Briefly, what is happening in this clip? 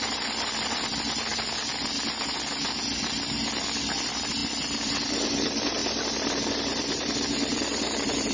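Diesel engine of a rail grapple truck running steadily, with a constant low hum, while its hydraulic grapple is worked over the bridge deck.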